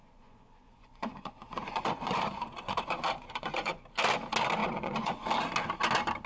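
Loud rubbing, scraping and knocking from the camera being handled and moved right at its microphone, starting about one and a half seconds in.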